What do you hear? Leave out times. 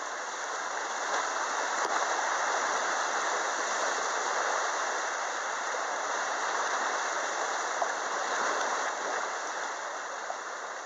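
Whitewater rushing over rocks in a small river rapid, close to the boat.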